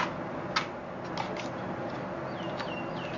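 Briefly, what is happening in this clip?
Light sharp clicks of a utensil tapping against a metal baking pan as brownie batter is combed into a pattern.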